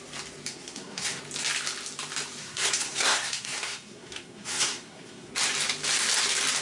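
A small white mailing packet handled and torn open by hand: scattered rustling and crinkling, with a sharp crackle about two and a half seconds in and a longer spell of rustling and tearing near the end.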